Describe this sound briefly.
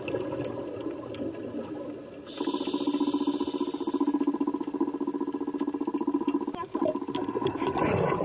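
Muffled underwater sound of sea water around the diver and camera.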